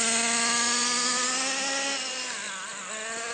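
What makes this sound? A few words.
nitro RC engine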